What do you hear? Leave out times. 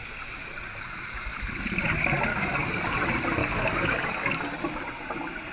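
Scuba diver breathing through a regulator, heard underwater.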